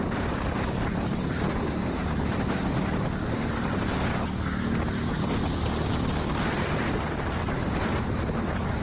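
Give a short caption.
Go-kart engine running steadily at racing speed, recorded on board the kart.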